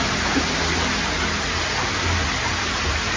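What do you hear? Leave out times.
Steady rushing of water in koi holding vats.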